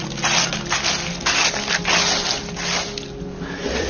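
A wooden stick raking and poking through fallen oak and beech leaves, making quick repeated rustles of about two strokes a second that die away about three seconds in.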